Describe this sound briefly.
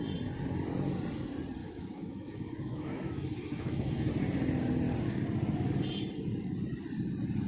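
Busy street traffic: the engines of auto-rickshaws and motorcycles running as they pass at low speed, a dense, steady engine din.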